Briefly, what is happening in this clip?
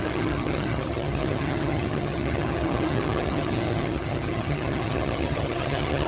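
Steady hiss of rain and of car tyres on the wet road, with a low, uneven rumble of traffic underneath.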